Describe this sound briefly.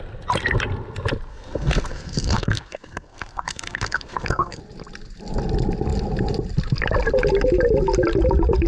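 Water sloshing and gurgling close to the microphone while snorkelling.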